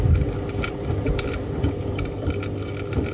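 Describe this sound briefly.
Zanussi ZWF16581W front-loading washing machine in its main wash: the drum turning with wet laundry tumbling and water sloshing and splashing, over a steady hum and frequent small clicks and clinks.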